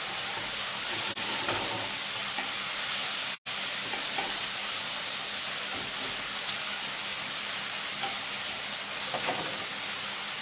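Thinly sliced artichokes and fish fillets frying in oil in two pans, with a steady sizzle and light scrapes as the artichokes are stirred until crisp. The sound cuts out for an instant about three and a half seconds in.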